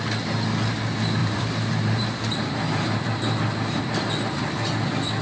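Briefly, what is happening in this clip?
Clay brick plant machinery running: a belt conveyor carrying clay lumps and a belt-driven clay crushing machine, a steady mechanical rumble and hum with scattered clicks and rattles.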